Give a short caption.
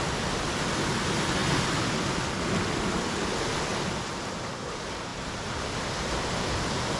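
Ocean surf on a black-sand beach: waves breaking and foam washing up the shore and draining back, a steady rush that swells louder as each wave comes in and eases between them.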